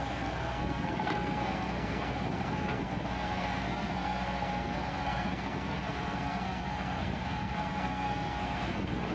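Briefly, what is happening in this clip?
Kobelco crawler excavator's diesel engine running steadily under working load.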